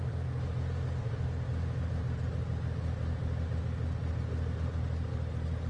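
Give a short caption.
Rolls-Royce Merlin XX V12 aero engine running steadily on a ground test rig, exhausting through its saxophone-style exhaust stacks.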